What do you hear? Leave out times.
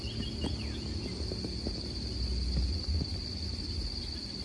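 Insects keeping up a steady high-pitched drone over a low, uneven rumble.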